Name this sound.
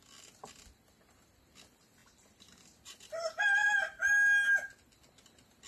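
rooster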